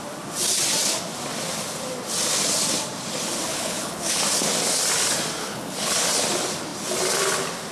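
Long-handled paint roller spreading lacquer over a wooden parquet floor: a faint hissing swish with each stroke, about six strokes at a steady pace.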